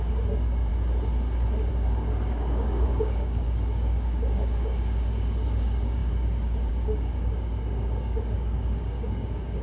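Hankyu Takarazuka Line electric train running at speed, heard from inside the car: a steady low rumble of the running gear, with scattered short clicks that come more often near the end.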